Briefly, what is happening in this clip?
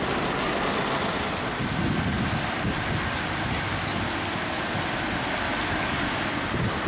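Town street traffic.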